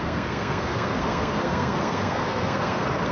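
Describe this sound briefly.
Surf washing onto a sandy beach, a steady rushing noise that swells and eases slowly, with wind on the microphone.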